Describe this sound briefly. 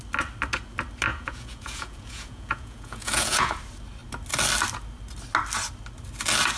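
A knife cutting through an onion, crunching and knocking on a wooden cutting board in a series of irregular strokes.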